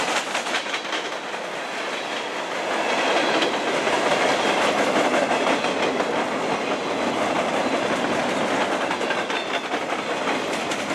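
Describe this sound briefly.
Freight train cars rolling past close by: a steady rumble and rattle of steel wheels on rail, with runs of clickety-clack as wheels cross rail joints.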